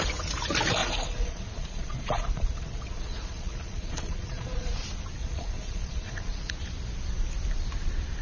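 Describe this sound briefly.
Small wooden fishing boat on calm water: a steady low rumble and a thin steady high tone, with a few sharp knocks and clicks from fishing gear being handled against the wooden planks.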